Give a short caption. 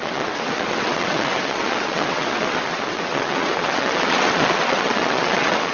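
Steady rushing cabin noise of a single-engine light aircraft in flight.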